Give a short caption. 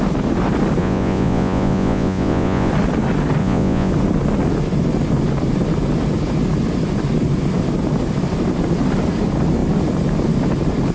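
Steady rush of wind buffeting the microphone on a motorboat running underway, with the boat's engine and water noise blended into it.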